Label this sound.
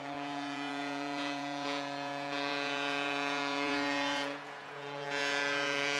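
horn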